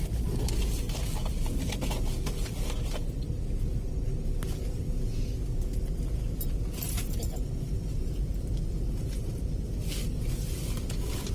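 Steady low engine rumble with scattered light clicks and metallic rattles over it.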